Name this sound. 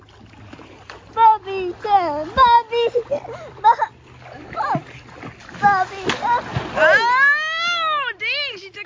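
water splash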